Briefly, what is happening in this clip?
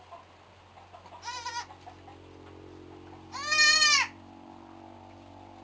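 Goats bleating.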